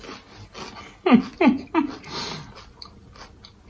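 Close-up chewing and crunching of a mouthful of homemade Cajun Sriracha chips, with small crackles and a brief crunchy patch just after the middle. Three short, falling 'mm' hums come in quick succession about one and a half seconds in.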